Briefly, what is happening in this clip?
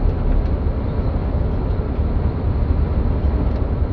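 Steady low rumble of a bus's engine and tyres, heard from inside the cabin while it drives along a mountain highway.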